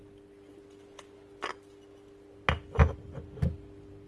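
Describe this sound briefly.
Parts of a stripped-down Makita DBN600 cordless nail gun being handled: a few light clicks and knocks of plastic and metal.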